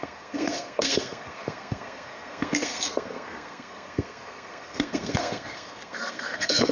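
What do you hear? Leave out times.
Metal kitchen pots and utensils clinking and knocking together in an irregular clatter, a dozen or so sharp strikes, some ringing briefly.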